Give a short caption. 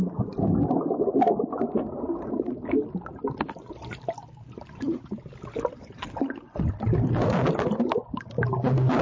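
Muffled underwater sound picked up by a phone submerged in a swimming pool.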